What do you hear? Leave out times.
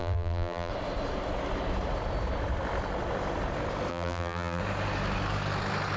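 Boeing 767-300's GE CF6 turbofan engines running at low taxi power as the airliner rolls slowly past.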